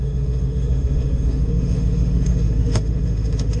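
Supercharged 5.7 Hemi V8 running at low speed, heard from inside the pickup's cab as a steady low rumble.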